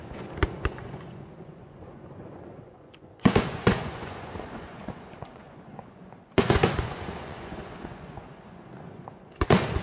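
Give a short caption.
Aerial firework shells bursting.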